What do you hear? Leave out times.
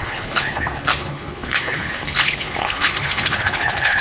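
Piglets suckling at a sow lying on her side, with faint short squeaks and clicks scattered throughout.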